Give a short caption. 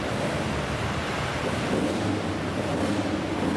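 Classic car engine running with a low, uneven rumble under a steady wash of noise.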